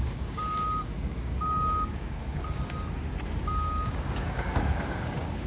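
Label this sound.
backup alarm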